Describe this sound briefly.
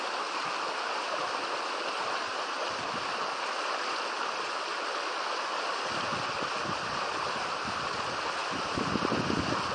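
Shallow river water flowing steadily, a constant rushing hiss.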